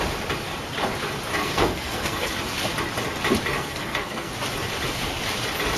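Rain falling: a steady light hiss with scattered drip ticks.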